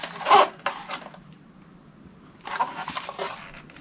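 Handling noise from a plastic-cased variable frequency drive being turned over in the hands: brief rustling and scraping with small clicks, loudest about half a second in, then another short spell near three seconds.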